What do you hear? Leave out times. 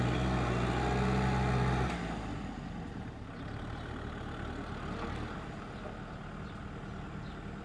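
Kubota M6040SU tractor's four-cylinder diesel engine working under load as its front blade pushes mud through a flooded paddy, the engine note rising and falling as it revs up and eases back.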